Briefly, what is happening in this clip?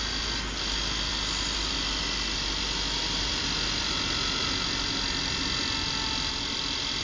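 LDV G10 petrol van driving, with a steady engine and road drone.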